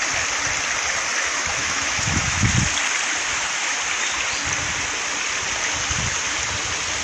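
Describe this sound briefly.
Shallow stream running steadily over stones, with a few brief dull low thumps on the microphone.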